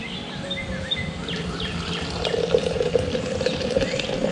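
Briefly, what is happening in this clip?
Hot water poured from an enamel coffee pot into a glass French press, the pitch of the pour rising slowly as the press fills.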